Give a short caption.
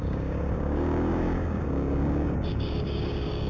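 Single-cylinder engine of a Bajaj Pulsar 180 converted to 220, breathing through an SC Project aftermarket exhaust, running under way through traffic with a low rumble, its revs rising and falling.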